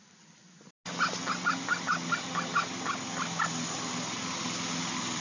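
Barnyard fowl calling, starting about a second in: a quick run of short calls, about four a second, then a few more spaced out, over a steady low hum.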